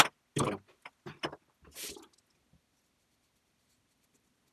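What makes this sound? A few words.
water tap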